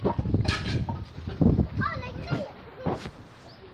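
Indistinct voices with scattered knocks and clicks; no engine is running.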